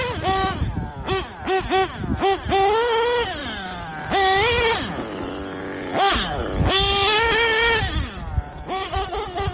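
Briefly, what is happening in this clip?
Nitro engine of a TLR 8ight-XT RC truggy revving up and down over and over as it is driven, its high pitch rising and falling with the throttle.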